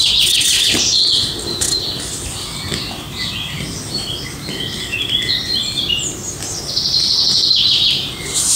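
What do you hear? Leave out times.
A songbird singing.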